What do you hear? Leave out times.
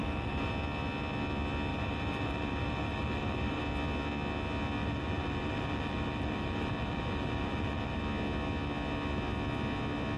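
Airbus A321's CFM56-5B turbofan engines at climb power, heard inside the cabin beside the left engine: a steady drone with many fixed tones stacked on it, the fan's buzzsaw sound.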